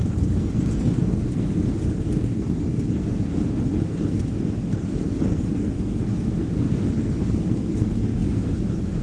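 Steady low rumble of airliner cabin noise, the engines and airframe of a Boeing 737 MAX heard from inside the cabin, with no distinct changes.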